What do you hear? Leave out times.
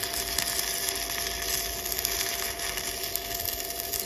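Stick (MMA) welding arc crackling steadily as a coated electrode burns along a steel joint, with a steady electrical hum beneath.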